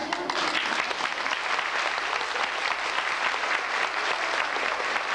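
Audience applauding: many hands clapping in a dense, steady patter that breaks out just as children's singing stops.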